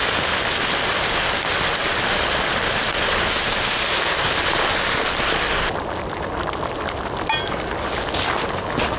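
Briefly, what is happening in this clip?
Chicken stew sizzling in a cast-iron griddle pan over a fire.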